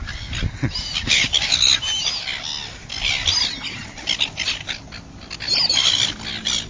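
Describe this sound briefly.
A flock of gulls squawking and calling over one another, many short overlapping calls with no let-up, as they crowd in to be fed.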